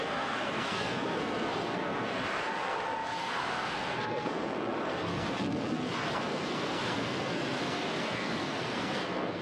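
Large gas-fed fire effects on a film set burning with a loud, steady rushing noise and no sudden bang.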